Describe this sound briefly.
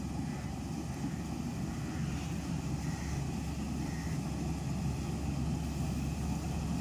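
Preet 949 crawler combine harvester running while cutting paddy: its four-cylinder engine drones steadily, with thin high whines from the machinery above it, growing gradually louder as the machine comes closer.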